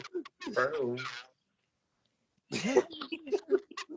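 Indistinct voices talking over a video call, cut by a dead-silent gap of about a second midway.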